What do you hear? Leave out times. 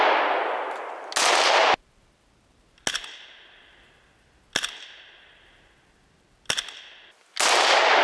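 Arsenal SLR-104FR, an AK-74-pattern rifle in 5.45x39mm, fired in single semi-automatic shots at a slow, uneven pace, each loud report trailing off in a long echo. About five sharper, shorter cracks with a brief ring fall between the loud shots.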